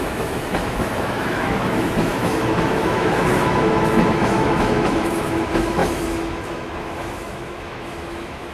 Train traveling through, Sony ECM-MS907, Sony Hi-MD MZ-RH1